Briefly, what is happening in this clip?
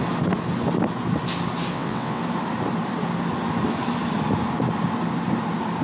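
A passing train's wheels click over rail joints and fade into a steady rumble.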